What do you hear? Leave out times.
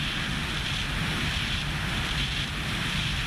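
Loud, steady rush of wind buffeting the camera's microphone during a wingsuit flight.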